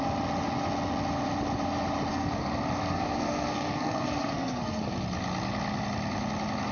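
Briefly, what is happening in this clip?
Diesel engine of a Škoda 180 front loader running steadily.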